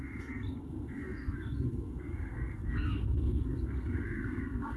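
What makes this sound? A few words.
crow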